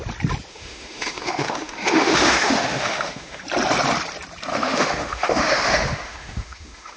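Feet splashing as a person wades through shallow sea water over rocks, in several surges of a second or so each that fade near the end.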